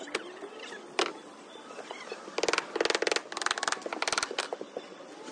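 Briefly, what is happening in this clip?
Asphalt shingles being nailed onto a roof deck: sharp clacking strikes come in short, quick bursts, about half a dozen times.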